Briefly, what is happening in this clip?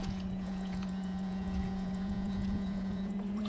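Electrofishing rig's inverter running with a steady electrical hum, one low tone held without a break, as current is sent into the water through the poles.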